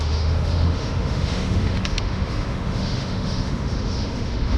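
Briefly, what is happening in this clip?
Two cats crunching dry kibble close by: scattered sharp crunches over a steady low rumble.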